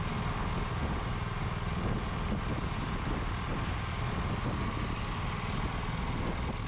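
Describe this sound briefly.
Farm machinery engine idling steadily.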